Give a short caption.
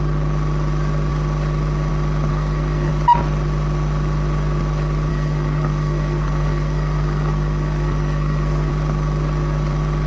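Steady low hum with a faint high whine and hiss, the background noise of an old film soundtrack.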